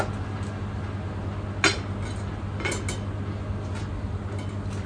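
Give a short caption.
Kitchen knife cutting through the stalk of a napa cabbage.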